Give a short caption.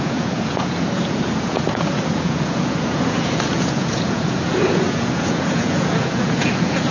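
Nearly quiet, with a faint hiss and four short sharp clicks.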